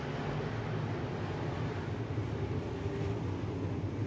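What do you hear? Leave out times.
A pack of dirt-track modified race cars' V8 engines running at race speed around the oval.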